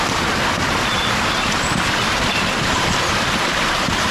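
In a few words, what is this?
stream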